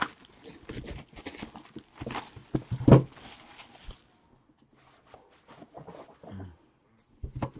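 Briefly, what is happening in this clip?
Sealed Panini Immaculate Soccer hobby boxes being handled, slid and set down on a tabletop mat by hand: irregular knocks, thuds and scraping.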